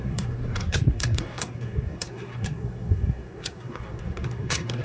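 Pages of a spiral-bound coloring book on stiff watercolor paper being handled and turned by hand: faint, irregular light clicks and paper rustles.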